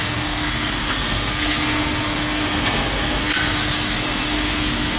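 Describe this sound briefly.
Steady machine hum in a woodworking workshop, with scattered knocks and clicks as a laminate sheet and the hinged frame of a vacuum membrane press are handled.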